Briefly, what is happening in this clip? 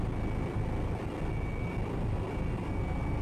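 Helicopter in flight heard from inside the cabin: a loud, steady rotor and engine drone with a thin, steady high whine on top.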